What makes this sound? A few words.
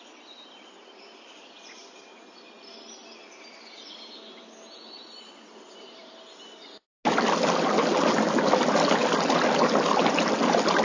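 zebra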